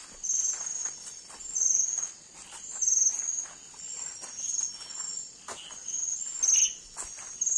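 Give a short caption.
Night insects chirping in rapid, high-pitched pulses throughout, with uneven footsteps and rustling of plants as someone walks along a path.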